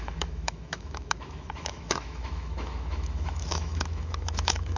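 Irregular sharp clicks and crackles of a plastic blister pack and cardboard toy box being handled and picked open by fingers, over a low steady rumble.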